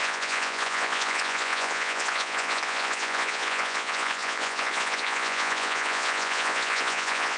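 Crowd applauding: many hands clapping steadily and densely throughout.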